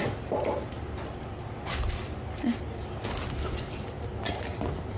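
Scattered light clicks and knocks, handling noise from moving the camera or items around, over a low steady hum.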